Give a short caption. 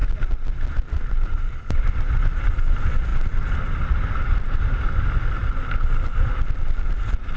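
Wind buffeting the microphone with mountain bike tyres rumbling over a dirt trail on a fast downhill run, with a steady hiss and a few sharp knocks from the bike over bumps.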